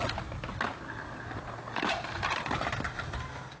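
Skateboard wheels rolling on concrete, with a sharp crack a little under a second in and another about two seconds in, then a few lighter clacks. These are the board being popped and landing on the concrete as a half cab is ridden.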